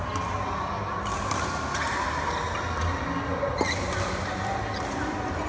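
Badminton play: a few sharp clicks of rackets hitting a shuttlecock, the clearest about three and a half seconds in, followed by a brief shoe squeak on the court floor, over a steady low hum.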